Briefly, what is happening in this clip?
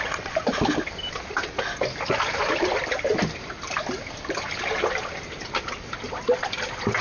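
People wading through shallow water along a flooded mine adit: irregular sloshing and splashing footsteps over a steady trickle of water.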